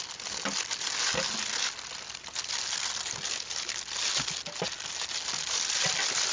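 White-fleshed dragon fruit being peeled by hand: the skin tearing away from the flesh, with crinkling and a few sharp clicks.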